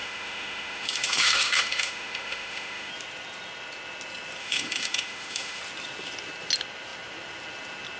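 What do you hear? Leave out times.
A stick being worked through dry leaves and brush, giving scattered light clicks and rustles.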